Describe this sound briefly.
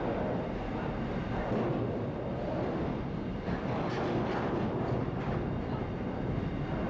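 Freight train's container wagons rolling past at steady speed: a continuous rumble of steel wheels on the rails, with occasional clicks from the wheels.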